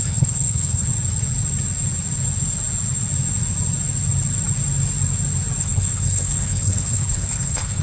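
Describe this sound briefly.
Steady, high-pitched drone of insects in the forest, over a low steady rumble.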